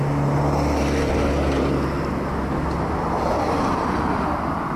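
A motor vehicle drives past on the street: engine hum and tyre noise grow to a peak about one and a half seconds in, then fade away.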